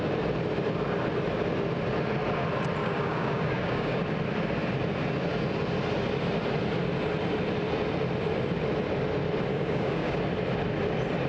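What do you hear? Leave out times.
Jet airliner engine noise across the airport: a steady rumble that holds an even level without rising or falling.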